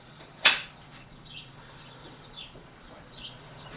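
A single sharp metal clank about half a second in, from handling the rear of a metal-cutting chop saw while its keeper plate is being fitted. A bird chirps faintly a few times afterwards.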